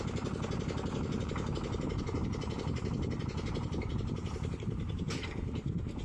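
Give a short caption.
Engine of a hydraulic tree-pulling machine running with a fast, even chugging beat as it grips a trunk and lifts the tree out by its roots.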